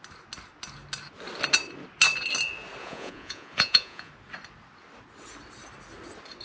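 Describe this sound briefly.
Metal clicks and clinks of a valve spring compressor working on a small engine's cylinder head as the valve springs, retainers and keepers are taken out.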